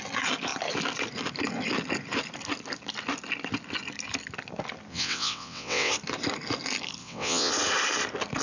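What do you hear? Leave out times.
Close-miked chewing of crispy fried cheese pork cutlet, with many small rapid crunches.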